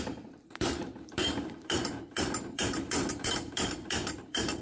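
Hammer striking metal tubing on a homemade anvil: about a dozen sharp, ringing blows, two to three a second, coming a little faster toward the end.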